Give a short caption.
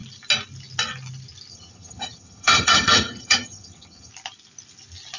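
Slotted metal spatula scraping and tapping across an iron tawa as garlic and green chillies fry in oil, with a light sizzle underneath.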